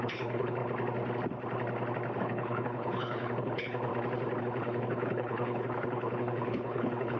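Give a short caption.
Steady machine drone with a strong low hum running throughout, joined a few times by brief faint hisses.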